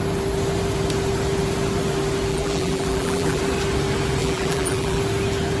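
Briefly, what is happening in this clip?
Steady machine hum with a single constant tone over a low rumble, its level unchanging.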